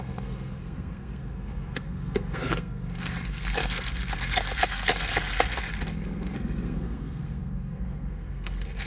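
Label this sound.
ice in cup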